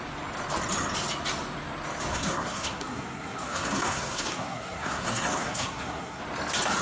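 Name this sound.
mesh welding machine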